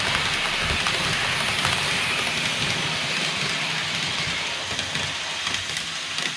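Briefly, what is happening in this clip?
KATO N-gauge E257 series 2000 model train running on track: a steady rattling hiss of wheels on rail with light clicking.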